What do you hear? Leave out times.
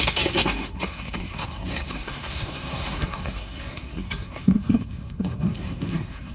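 An animal digging nonstop, its claws scratching fast and rasping.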